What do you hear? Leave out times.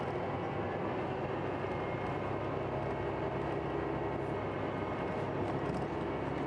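Scania L94UB bus's diesel engine and ZF automatic gearbox heard from inside the passenger saloon: a loud, steady engine drone with whining tones over road noise.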